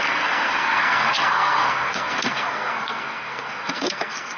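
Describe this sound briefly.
Latches of a red KTC plastic toolbox clicking open and the lid lifting.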